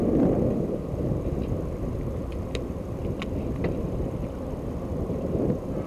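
Wind buffeting the microphone: a loud, steady low rumble with no engine tone in it, with a few faint clicks about halfway through.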